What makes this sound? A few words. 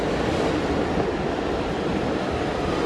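subway train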